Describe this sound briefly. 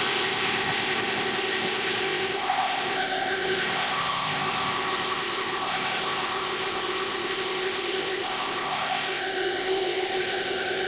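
CAPSpray HVLP turbine sprayer running steadily, a high multi-pitched whine over a rushing hiss of air driven through the hose to the Titan Maxum II spray gun.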